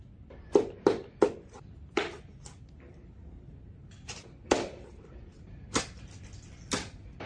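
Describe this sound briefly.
A kitchen knife chopping through a large red fish's bones on a wooden chopping board.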